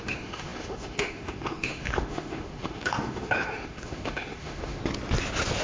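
Metal fork clinking and scraping on a ceramic plate while picking through an iceberg lettuce salad, in scattered short clicks and a few brief pings, with close-miked chewing of crisp lettuce.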